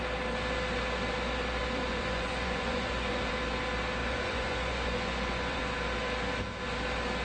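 Ultrasound cavitation body-contouring machine running with its handpiece held on the skin: a steady hum and hiss with a faint steady tone, dipping briefly about six and a half seconds in.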